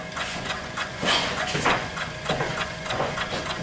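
A person getting up and moving about, with a few louder rustles and shuffles about a second and a half, two seconds and two and a half seconds in, over a faint, quick, regular ticking.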